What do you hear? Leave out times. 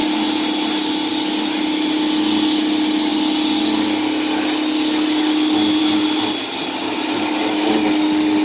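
Pressure washer running steadily, a constant hum with the hiss of the water spray from the wand.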